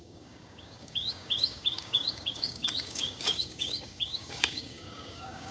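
A small bird chirping a quick series of short rising notes, about three a second, for several seconds, with a few sharp clicks mixed in.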